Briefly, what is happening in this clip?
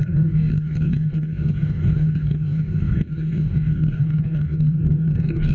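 A vehicle travelling along a road at steady speed: a constant low drone with road and wind noise underneath.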